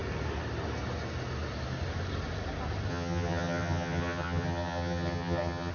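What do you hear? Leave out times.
Busy city-street traffic with buses close by.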